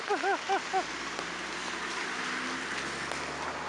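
Cars driving through an intersection on wet pavement: a steady wash of tyre and engine noise, with a low engine hum that swells from about a second in. A single sharp click sounds near the end.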